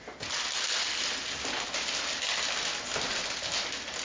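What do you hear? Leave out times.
Meal-table handling noise.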